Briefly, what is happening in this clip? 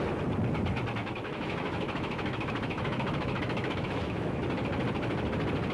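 Motor lifeboat's engine running with a steady low rumble under a continuous rushing noise.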